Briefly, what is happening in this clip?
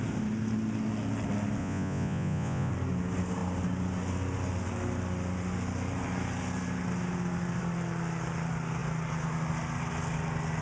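Engines of pickup trucks racing on a dirt oval track, running hard at speed as the field passes. The engine note is steady and loud, drifting slowly in pitch.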